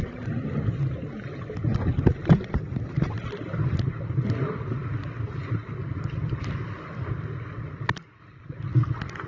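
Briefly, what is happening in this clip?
Muffled water noise picked up by a camera held under water.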